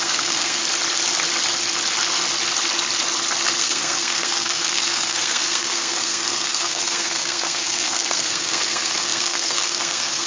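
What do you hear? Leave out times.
Chicken deep frying in hot oil: a steady bubbling sizzle, with a couple of light clicks and a faint steady hum underneath.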